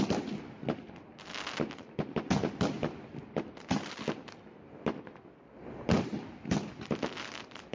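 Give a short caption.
Fireworks battery firing: a rapid, irregular series of bangs as shells burst overhead, with crackling between them.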